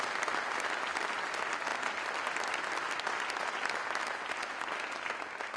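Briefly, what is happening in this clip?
Audience applauding.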